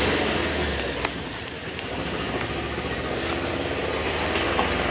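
Steady low mechanical hum, like a nearby engine running, under a wash of background noise, with a faint click about a second in and another near the end.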